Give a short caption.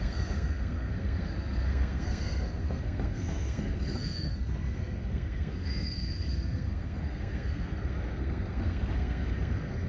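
Empty covered hopper grain cars of a Canadian Pacific freight train rolling past close by: a steady heavy rumble of wheels on rail, with short high-pitched wheel squeals again and again.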